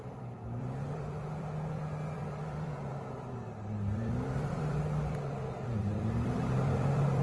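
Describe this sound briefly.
UAZ off-roader's engine revving hard under load in a muddy rut. The revs drop sharply and climb back again several times as the throttle is lifted and reapplied.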